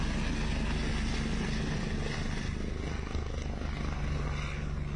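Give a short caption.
Helicopter rotor and turbine running loud and steady as the aircraft flies away, slowly getting quieter.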